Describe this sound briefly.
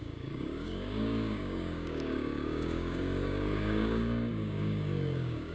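Suzuki GSX-S125's single-cylinder four-stroke engine pulling hard up a steep climb, its revs rising and falling several times.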